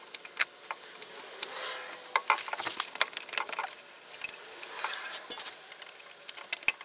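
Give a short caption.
Hand tools scraping and clicking against the steering rack and the rubber inner tie rod boot as the boot is pried and pulled loose, with scattered sharp clicks and a few short squeaks.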